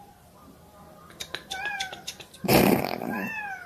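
A cat meowing a few times in the second half, drawn-out calls that fall in pitch, the loudest and harshest about three seconds in.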